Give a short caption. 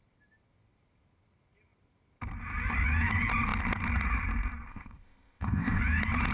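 Remote-controlled toy car's electric motor and gears whining, the pitch rising and falling as it speeds up and slows, over rumbling wheel noise.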